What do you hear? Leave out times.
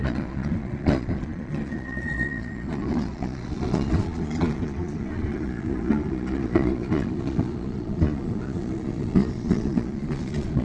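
Brisbane drop-centre electric tram 341 running past on its track: a steady low rumble of wheels and running gear, with irregular knocks as the wheels pass over rail joints.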